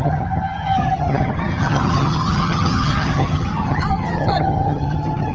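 Roller coaster ride heard from a car of a mine-train coaster: a steady rumble of the train on the track and wind rushing over the camera microphone. Riders scream and whoop over it, with a long held scream early on and rising shrieks about three and a half seconds in.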